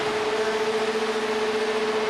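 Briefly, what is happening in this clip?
ITC 312 H1 tunnel heading machine working at a rock face, its boom raking broken rock onto the loading apron. A loud, steady, high whine with overtones sits over a dense clattering noise of the machine and rock throughout.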